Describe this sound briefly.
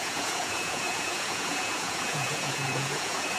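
Small waterfall splashing into a rocky pool: a steady rush of falling water.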